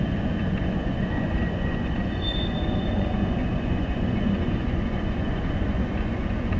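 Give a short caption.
Diesel shunting locomotive running steadily while hauling a wagon away along the tracks: a continuous low engine noise with faint thin high tones on top.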